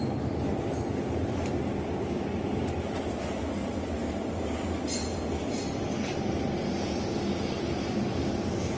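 Steady low rumble of restaurant room noise, with a few faint clinks.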